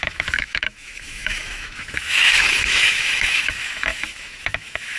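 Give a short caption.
Skis scraping and hissing over packed snow on a fast descent, the hiss swelling with each turn and easing between them. Wind buffets the microphone, with many sharp clicks and rattles throughout.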